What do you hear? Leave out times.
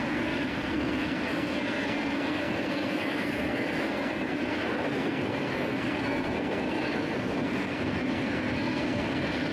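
BNSF freight train rolling past, a loud, steady rumble of wheels on rail with faint high wheel squeals.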